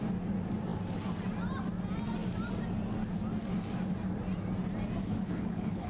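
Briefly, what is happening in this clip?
Steady outdoor city-square ambience: a constant low hum under a din of distant voices and traffic.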